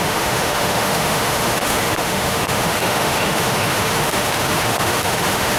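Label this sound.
rain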